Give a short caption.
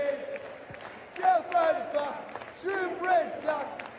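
Football crowd singing a chant and clapping along.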